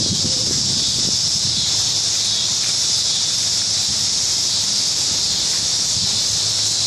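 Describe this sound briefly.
Crickets singing in a cottonwood tree: a dense chorus heard as one steady, high-pitched, unbroken trill.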